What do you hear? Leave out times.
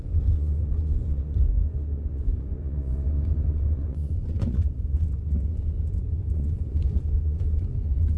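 Low, steady road and engine rumble of a moving car heard from inside its cabin, with a few short knocks from time to time.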